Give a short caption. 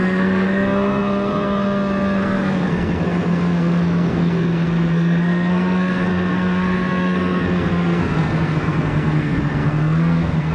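Snowmobile engine running under way.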